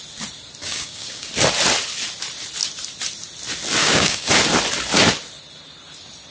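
Rustling and handling sounds as hands of green bananas are moved and laid out on a plastic sheet among cut leafy branches. There are several louder rustles about one and a half seconds in and again between three and a half and five and a half seconds in.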